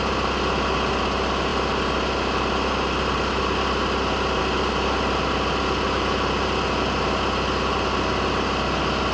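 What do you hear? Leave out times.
Railroad motorcar (speeder) running along the track, its engine mixed with rolling wheel-on-rail noise.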